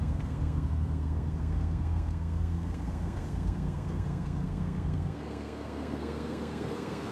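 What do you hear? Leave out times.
Vehicle engine droning steadily with road noise while driving.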